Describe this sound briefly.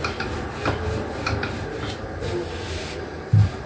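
Chapati dough being rolled out on a floured wooden countertop.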